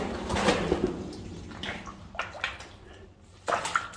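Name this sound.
footsteps in water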